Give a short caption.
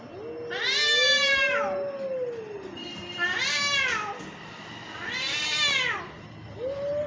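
Two cats yowling at each other in a fight standoff.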